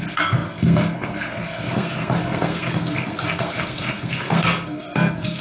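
Metal spoon stirring and scraping in a small glass bowl, with repeated clinks against the glass, as icing sugar is mixed with lemon juice into a glaze.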